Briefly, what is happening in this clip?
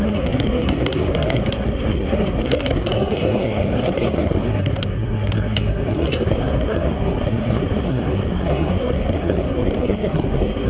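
Honda Civic driving along a street, heard from a camera mounted outside on its front fender: a constant rumble of wind and road noise on the microphone, with the engine's hum underneath that holds steady and shifts pitch a few times as the revs change.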